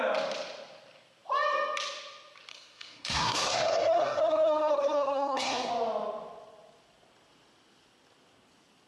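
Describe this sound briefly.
Kendo kiai: long shouts that fall in pitch.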